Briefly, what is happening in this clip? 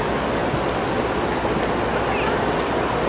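Steady rushing of wind and water on the deck of a ferry under way, an even noise that holds at one level throughout.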